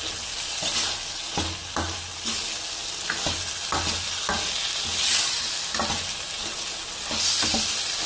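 Metal ladle stirring chana dal and diced bottle gourd in a hot pan: a steady sizzle, with scrapes and a series of sharp clinks as the ladle strikes the pan.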